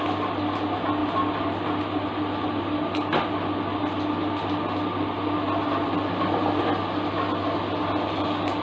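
Steady electrical hum with hiss, with one short click about three seconds in.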